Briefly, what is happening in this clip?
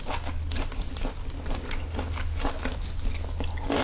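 Close-up chewing and biting sounds of a person eating boiled beef shank and noodles from a bowl of seolleongtang, a steady irregular stream of short clicks.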